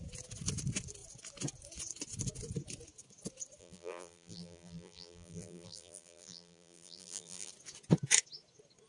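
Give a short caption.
Masking tape and paper being peeled and pulled off a painted metal fire extinguisher: crinkling paper rustles and scattered light clicks.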